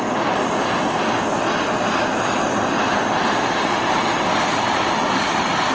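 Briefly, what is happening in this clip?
Handheld gas torch flame burning steadily, played under a copper plate to bring it up to hard-soldering temperature.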